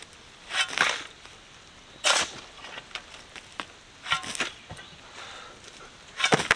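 A shovel digging into rocky, gravelly soil: four short scraping strokes, roughly two seconds apart.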